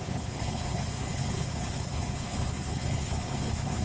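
Motorcycle engine running steadily at low road speed, a low pulsing rumble, with wind rushing over the microphone.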